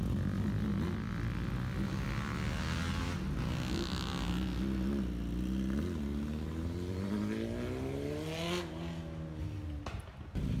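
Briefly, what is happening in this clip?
Several motorcycle engines.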